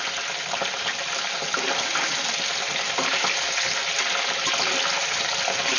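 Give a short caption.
Soya chunks deep-frying in hot oil in a kadai: a steady sizzle and bubbling with small crackles throughout.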